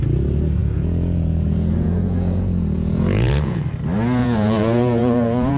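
Dirt bike engine heard from the rider's helmet, running steadily through a turn, dipping sharply about three and a half seconds in, then revving up hard toward the end.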